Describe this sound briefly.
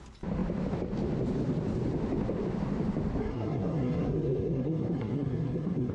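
Electric skateboard rolling along a concrete sidewalk.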